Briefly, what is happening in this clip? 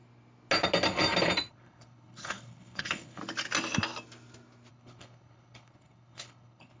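Irregular clinks and rattles of a cut-open aluminium receiver-dryer tube being handled, its loose desiccant beads shifting and spilling against metal.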